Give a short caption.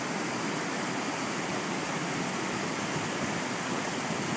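Water rushing over boulders in a rocky creek below a waterfall.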